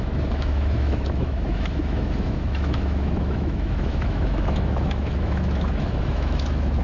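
Motorized outrigger fishing boat's engine running with a steady low drone, under wind buffeting the microphone. Scattered light knocks from crates and net being handled on deck.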